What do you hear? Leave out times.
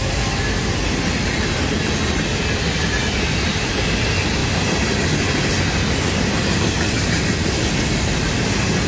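Freight train of hopper cars rolling past close by: a steady, loud noise of steel wheels on the rails, heaviest in the low end.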